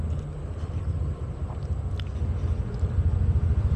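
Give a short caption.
Steady low rumble of a motor vehicle engine running nearby, with a few faint clicks of chewing on top.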